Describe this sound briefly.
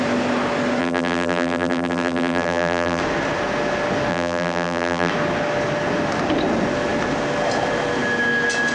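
D51 ring rolling mill running as it rolls a red-hot steel ring: a loud, even mechanical din with steady hum tones.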